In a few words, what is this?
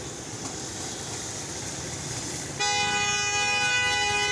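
vehicle horn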